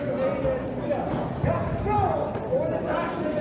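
Shouted calls from ringside voices during an amateur boxing bout, with a few dull thuds of impacts.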